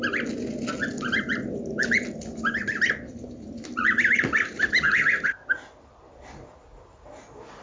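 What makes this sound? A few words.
gosling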